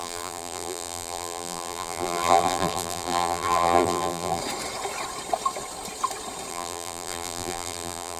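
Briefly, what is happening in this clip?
Muffled water sloshing and bubbling, heard from below the surface.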